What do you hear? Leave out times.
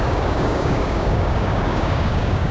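Ocean waves breaking and washing up a sandy beach.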